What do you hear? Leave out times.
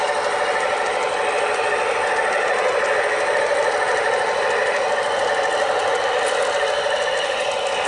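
Two USA Trains NW2 G-scale model diesel switchers pulling a freight train on garden railway track.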